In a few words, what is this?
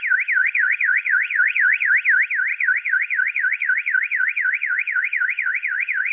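alarm siren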